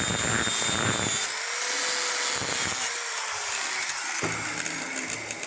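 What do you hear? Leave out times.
Angle grinder starting suddenly and running with a high whine as its disc grinds and polishes the steel blade of old tin snips down to bare metal.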